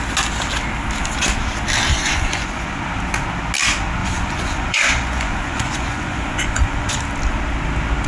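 A metal spoon clinking and scraping against a steel bowl while scooping mashed banana batter: a scattering of sharp clinks, the two loudest near the middle about a second apart.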